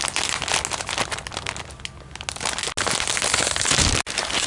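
Clear plastic bag crinkling as it is handled: scattered crackles at first, a short pause, then more crinkling with a louder rustle about four seconds in.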